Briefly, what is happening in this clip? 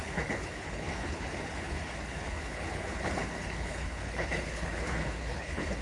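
Electric commuter train running along the line, heard from inside the car: a steady low rumble of wheels and running gear, with occasional clicks as the wheels pass over rail joints.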